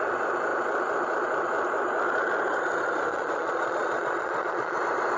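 Steady truck-engine running sound from a radio-controlled model dump truck as it drives across the ground.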